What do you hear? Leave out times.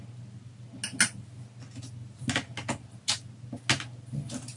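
Metal lamp-housing parts being moved and knocked about in a plastic tub of degreaser: liquid splashing and plastic clatter in irregular bursts. After a cut, an aerosol spray can hisses in short, quick bursts over parts hung in a cardboard spray booth.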